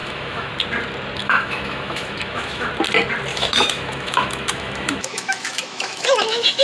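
Clinks, taps and knocks of dishes and utensils being handled while pani puri is readied, as separate sharp clicks scattered a second or so apart.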